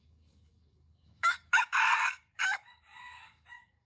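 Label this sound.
rooster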